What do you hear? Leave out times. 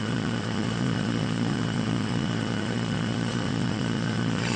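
Steady low hum with a thin, steady high-pitched tone over it: constant room background noise.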